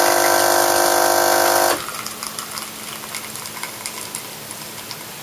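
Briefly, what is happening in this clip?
Krups espresso machine's pump running steadily as a shot of espresso pulls.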